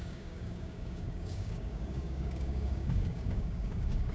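Camper van under way, heard from inside the cab: a steady low engine and road rumble that grows gradually louder as the van picks up speed.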